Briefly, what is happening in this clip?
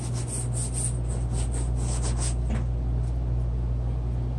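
Quick scratchy strokes of a drawing or painting tool rubbing across a paper or canvas surface. The strokes come in bursts of rapid back-and-forth marks with short pauses between them, over a steady low hum.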